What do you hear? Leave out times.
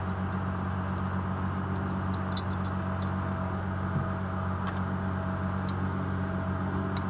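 Steady machine hum under intermittent metallic clinks and taps of hand tools on steel, as the damper's inertia ring is worked loose.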